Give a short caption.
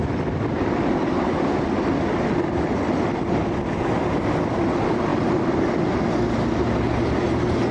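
A diesel locomotive hauling Ganz Mavag electric multiple-unit cars passes along the line.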